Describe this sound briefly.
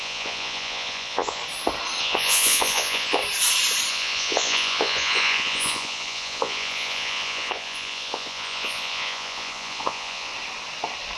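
Meat sizzling in a frying pan over a campfire, stirred with a spatula, with scattered sharp clicks and a few louder stretches of stirring.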